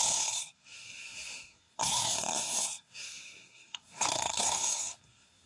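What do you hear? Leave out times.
Snoring.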